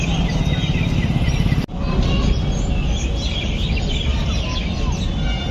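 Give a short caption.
Many birds chirping and chattering together in a dense, overlapping chorus over a steady low background rumble.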